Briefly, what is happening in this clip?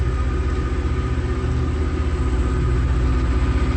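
Loram rail grinder train passing close by.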